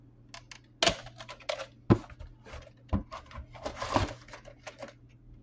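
Plastic VHS cassette and its case being handled and put away: a run of clicks, knocks and plastic rattles beginning about half a second in, with the loudest knock just after that, dying away near the end.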